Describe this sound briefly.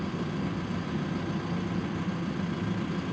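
An engine running steadily at idle, an even low hum with no change in speed.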